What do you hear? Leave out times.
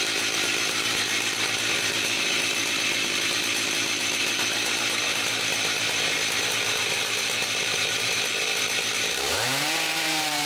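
A big chainsaw in an Alaskan chainsaw mill making a rip cut along a log.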